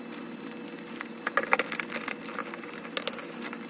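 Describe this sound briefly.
Paper banknotes rustling and crinkling as they are handled and slid into clear plastic binder pockets, with many small quick clicks and crinkles throughout. A faint steady hum runs underneath.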